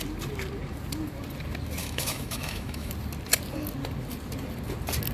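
Cats eating dry kibble: irregular small crunches and clicks, with a sharper crack about three seconds in and a cluster near the end.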